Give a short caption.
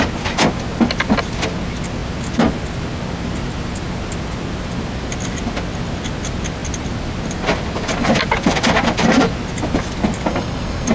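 Scattered light clicks and taps of wires and a soldering iron being handled on a tabletop while soldering a wiring harness.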